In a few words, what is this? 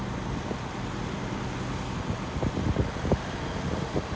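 diesel engine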